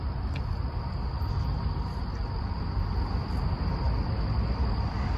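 Crickets chirring steadily in the night, over a low, steady rumble.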